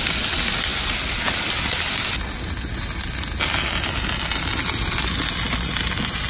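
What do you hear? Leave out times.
Beef short ribs and sausages sizzling on a grill grate over glowing charcoal, with frequent sharp crackles and pops from the fire.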